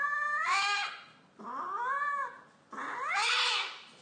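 Domestic cat yowling in long drawn-out caterwauls while held down on a vet's exam table: three rising-and-falling yowls about a second each, the third the loudest, with a fourth starting at the end.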